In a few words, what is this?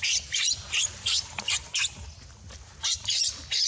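monkey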